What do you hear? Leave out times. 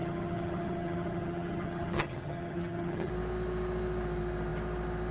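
Case N Series backhoe loader's diesel engine running steadily, its pitch dipping and recovering a few times as the hydraulics take the load of the digging backhoe. A few sharp clunks from the arm and bucket are heard along the way.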